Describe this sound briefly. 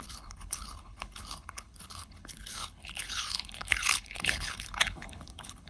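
A Shih Tzu biting and chewing a thin slice of watermelon held in a hand.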